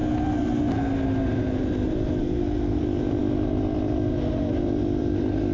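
Yamaha TTR230's single-cylinder four-stroke engine running steadily, its pitch dipping slightly about half a second in. The bike is still in its stock, corked-up state, slow with little throttle response.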